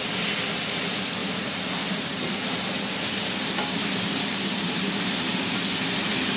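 Smashed beef burger patties sizzling steadily on a flat-top steel griddle. A metal spatula scrapes along the griddle surface as it slides under the patties to turn them.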